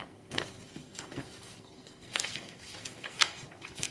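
A paper booklet being handled and its page turned: a string of short, soft rustles and light taps, about seven of them.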